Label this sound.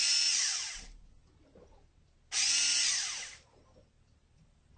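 fishing reel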